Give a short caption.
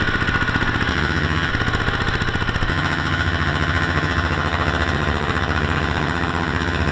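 Single-cylinder diesel engine of a Kubota two-wheel walking tractor running steadily under load, pulling a trailer of rice sacks through mud.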